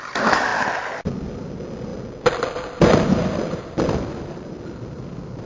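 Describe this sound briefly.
Skateboard wheels rolling on a paved court, with sharp clacks of the board popping and landing during ollies. The cracks come several times.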